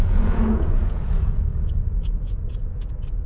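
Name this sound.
knife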